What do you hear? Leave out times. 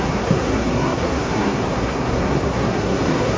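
A quick run of typing-like key clicks in short bursts.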